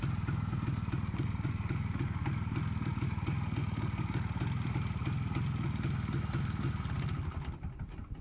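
IZh Planeta 4's single-cylinder two-stroke engine running steadily with a dense rapid beat, then fading out over about a second near the end.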